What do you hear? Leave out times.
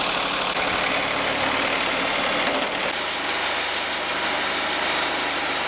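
Wood-Mizer portable bandsaw sawmill running steadily, its engine and band blade sawing a large cherry cant.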